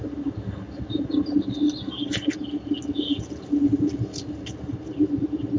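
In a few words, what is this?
bird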